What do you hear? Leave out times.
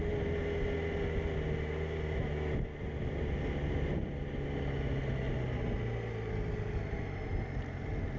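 Motorcycle engine running under the rider, its pitch rising and falling several times as the bike speeds up and slows.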